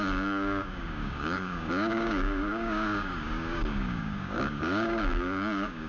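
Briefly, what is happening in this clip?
A motocross dirt bike's engine ridden hard, its pitch climbing and dropping again and again as the rider accelerates, shifts and rolls off between corners.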